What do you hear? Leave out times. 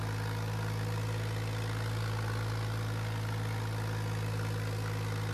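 Massey Ferguson 3060 tractor's diesel engine running steadily.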